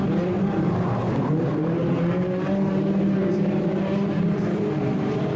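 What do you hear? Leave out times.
Several stock car engines running together, their pitches gliding up and down as they rev.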